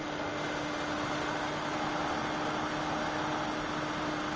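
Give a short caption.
Electric motor and propeller of an AXN Floater Jet RC plane running steadily in cruise, heard up close from the onboard camera: a steady whine over rushing airflow.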